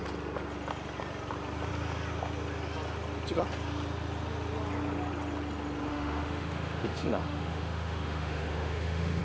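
Steady low hum of a car engine idling close by, under the indistinct voices of passing people and a few brief sharp sounds.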